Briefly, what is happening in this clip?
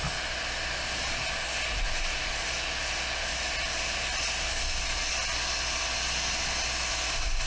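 Hot air rework station blowing a steady hiss over a logic board.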